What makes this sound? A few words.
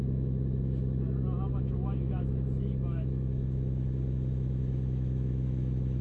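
truck engine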